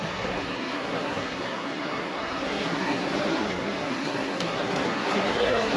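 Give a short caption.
Ocean surf washing over a rocky shore: a steady rushing noise that swells and eases a little, with some wind on the microphone.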